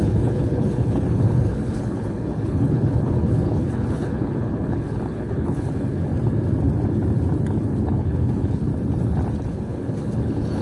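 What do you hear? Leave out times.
A moving car's engine and road noise: a steady low drone that swells and eases a little as it drives.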